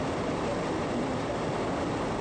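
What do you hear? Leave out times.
Steady road noise inside a car driving on a snow-covered road: tyre and engine noise.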